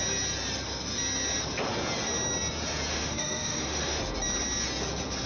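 3M Versaflo TR-600 powered air-purifying respirator's low-airflow alarm beeping about once a second, warning that the airflow to the headtop has dropped too low. Under it runs the steady noise of an angle grinder grinding a steel beam.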